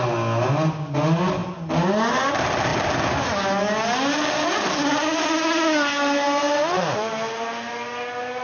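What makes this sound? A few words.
race car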